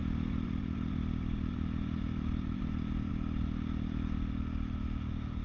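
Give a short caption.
A Buell motorcycle's Harley-derived engine running steadily at cruising speed.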